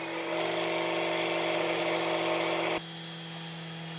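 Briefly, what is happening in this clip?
Two faint clicks.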